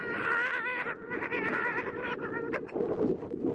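A child's high-pitched, wavering voice, long drawn-out calls that wobble up and down in pitch, with brief breaks after about a second and about three seconds in. Wind rumbles on the microphone underneath.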